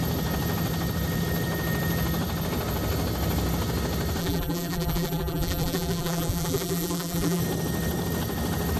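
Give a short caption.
Helicopter in level flight, heard from on board: a loud, steady drone of engine and rotor with a constant low hum.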